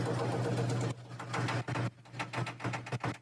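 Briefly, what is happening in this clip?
A hand scrubbing a plastic car headlight lens coated in white cleaning paste, in two loud spells of quick rubbing strokes with lighter rubbing between and after, over a steady low hum.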